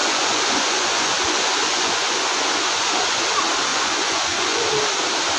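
Water cascading over a stepped stone weir at a lake's outlet: a steady, unbroken rush of falling water.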